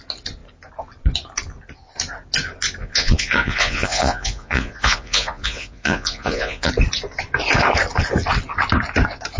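Rapid wet squelching and smacking of hands mashing rice into fish curry on steel platters, mixed with open-mouthed chewing and lip smacks. A few scattered clicks, then a dense run of smacks from about one and a half seconds in.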